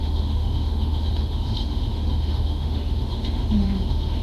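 A steady low hum runs throughout, with faint crunches of wavy potato chips being chewed about two seconds in and again a little after three seconds.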